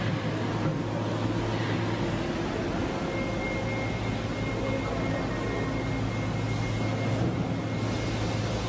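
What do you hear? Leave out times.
Doosan HM-1250 horizontal machining center running under power.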